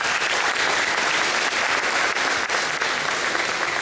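Audience applauding, many hands clapping at once. It breaks out suddenly and holds steady.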